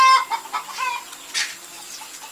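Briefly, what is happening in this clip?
A brick trowel tapping freshly laid bricks down into wet mortar, in two quick runs of sharp knocks.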